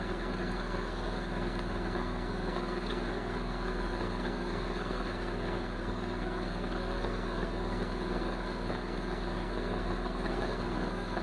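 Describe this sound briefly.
Hot air rework station blowing steadily, an even rush of air and fan hum with a few constant tones, as its nozzle heats a component on a laptop logic board.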